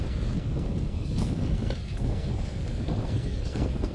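Wind buffeting an action camera's microphone on a moving bicycle: a steady, loud low rumble.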